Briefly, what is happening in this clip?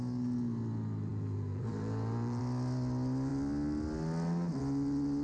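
Onboard sound of a CW 140 pit bike's single-cylinder engine ridden flat out on track, its pitch climbing hard and dropping sharply again and again as it is revved through the gears and eased off into corners.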